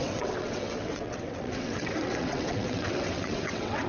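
Knife cutting into a large fish on a wooden chopping block: scattered short taps and clicks over a steady machine-like hum.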